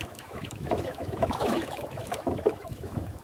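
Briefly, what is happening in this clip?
Wind buffeting the microphone and water slapping against a small outrigger boat, in uneven gusts and splashes.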